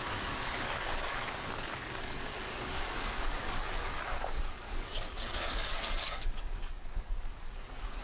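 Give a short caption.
Jeep crawling down a steep off-camber dirt trail, its engine and tyres heard under heavy wind noise on the microphone.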